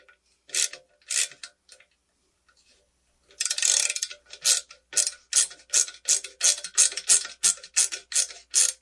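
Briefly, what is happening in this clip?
Hand ratchet wrench clicking as it tightens the nut on a V-band clamp holding a wastegate to an exhaust header. The clicks come in several runs with pauses between them.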